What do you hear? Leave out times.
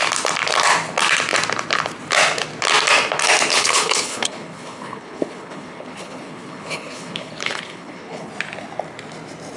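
Thin cured Jesmonite sheets crunching and snapping into small terrazzo chips, with plastic bubble wrap crinkling around them.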